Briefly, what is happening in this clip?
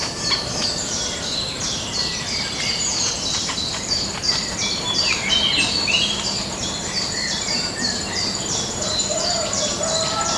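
Woodland ambience: dense, rhythmic high-pitched chirping repeating in long series.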